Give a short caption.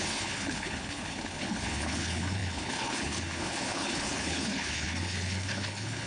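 Jeep Wrangler's engine revving in surges as it churns through a deep mud rut, the revs rising and falling, with a rush of tires and mud on top.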